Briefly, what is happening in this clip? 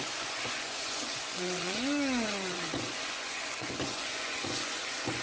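Mushrooms and sliced onions sizzling in sauce in a frying pan, stirred with a spatula that scrapes and taps the pan now and then.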